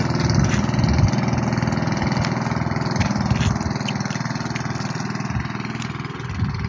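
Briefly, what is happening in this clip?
Pumpboat (motorized outrigger boat) engine running steadily, slowly fading as the boat moves off.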